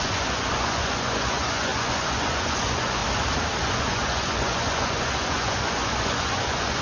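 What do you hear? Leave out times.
Steady rain falling, an even hiss with a few faint ticks of drops.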